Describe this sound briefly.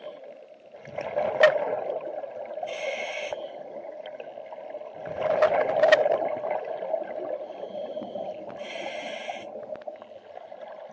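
Scuba diver breathing through a regulator underwater.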